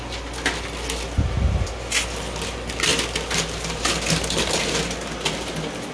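Footsteps and handling of the phone as it is carried: scattered light clicks and knocks, with a low thump about one and a half seconds in.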